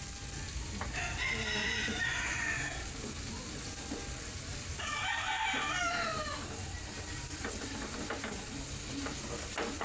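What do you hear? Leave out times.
Chopped garlic and onions sizzling in hot oil in a frying pan, stirred with a spatula.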